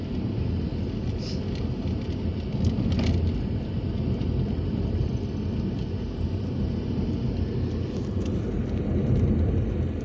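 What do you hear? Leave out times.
Steady low rumble of a car on the move, heard from inside the cabin.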